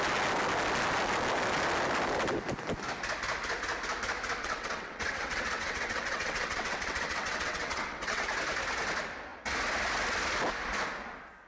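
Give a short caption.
Fireworks display in a dense barrage of rapid bangs and crackling, like machine-gun fire.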